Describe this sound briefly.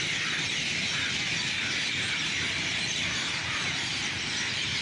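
A large flock of birds calling at once, a dense and steady din of chirps and squeals.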